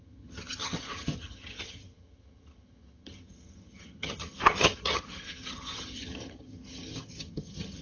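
Glossy pages of a large photobook being handled and turned: paper rustling in two spells, with sharp page snaps about four and a half and seven and a half seconds in.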